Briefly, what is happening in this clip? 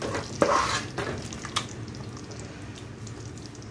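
A black spoon stirring and scooping thick broccoli cheese soup in a nonstick pot.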